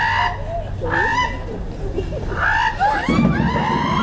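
A person imitating a hen: three short squawking calls about a second apart. Near the end, children's voices and general audience noise rise.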